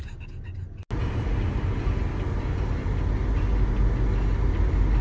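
Steady low rumble of road and engine noise heard inside the cabin of a car driving at highway speed, starting abruptly about half a second in after a quieter stretch.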